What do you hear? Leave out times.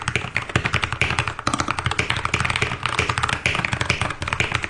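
Fast, continuous typing on a custom RK68 keyboard with lubed Gateron Milky Yellow linear switches on a stainless steel plate. The keystrokes run densely, with a few brief pauses.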